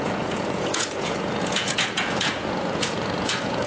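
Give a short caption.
Crawler bulldozer's diesel engine running steadily while it crawls over a ramp.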